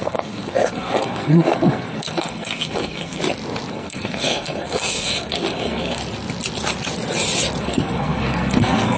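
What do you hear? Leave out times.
Close-miked chewing and mouth sounds of a person eating rice and spicy chicken feet by hand, with small wet clicks and crunches throughout.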